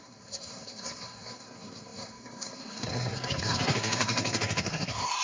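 A small motor-vehicle engine starts running with a fast, even putter about three seconds in. Near the end, a loud hiss and a steady high beep cut in suddenly.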